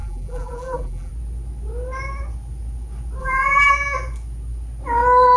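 Female domestic cat in heat yowling: four drawn-out calls that grow louder, the last the longest. This is the mating call of a cat in heat, which here is a cat spayed two years before.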